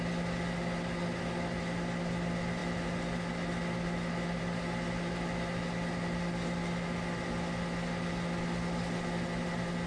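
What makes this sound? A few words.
hum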